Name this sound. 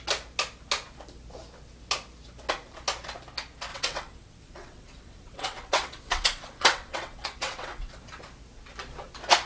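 clicks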